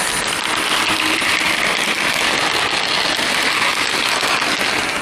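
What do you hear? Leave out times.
Model railway train, a locomotive hauling coaches, running past close by, its wheels clicking rapidly and unevenly over the track joints.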